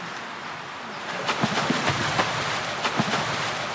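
Water splashing and sloshing around dolphins swimming at the surface of a shallow pool, with a run of short sharp splashes about halfway through.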